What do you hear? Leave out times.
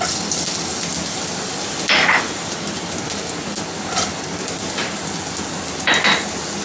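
A metal spoon clicks and scrapes against a frying pan over a faint sizzle of oil, a few sharp knocks.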